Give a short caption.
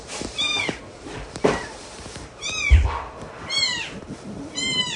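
Very young bottle-fed kitten mewing over and over.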